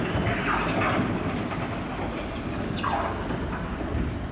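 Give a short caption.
Diesel articulated dump truck running as it raises its bed to tip a load of rocks.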